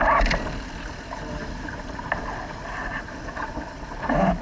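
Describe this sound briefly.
Sailing dinghy moving fast under sail: water rushing and splashing along the hull, with irregular sharp slaps of waves against the bow, a few of them much louder.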